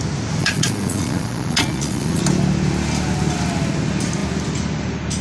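Metal ladle clinking against a metal cooking pot while serving fish soup. There are two quick clinks about half a second in, another a second later, and one near the end, over a steady low hum.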